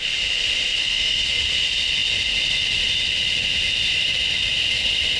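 A woman's long, steady "shh" exhaled on a single breath: the Taoist healing sound for the liver.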